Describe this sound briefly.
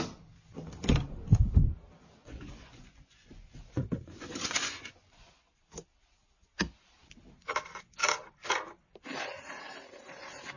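A string of short knocks, clicks and thuds from household objects being handled.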